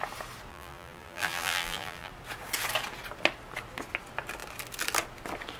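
Paper sticker sheets being handled: faint rustling and crinkling with scattered light clicks and taps.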